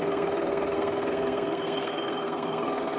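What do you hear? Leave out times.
A metal-cutting machine tool starts with a couple of knocks and runs steadily, ready to cut a lip off a motorcycle engine part.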